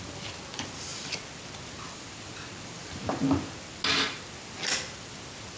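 Playing cards handled on a wooden tabletop: faint clicks and rustling as the cards are gathered, then two sharp clacks about a second apart, the first the louder, as the deck is squared.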